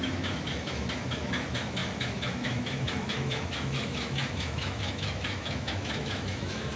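Amusement ride machinery running: a rapid, even clacking, about five clicks a second, over a steady low hum as the ride vehicle travels along the track.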